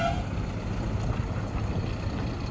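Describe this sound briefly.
Heavy diesel truck engines running steadily as loaded lorries climb a hairpin bend on a hill road.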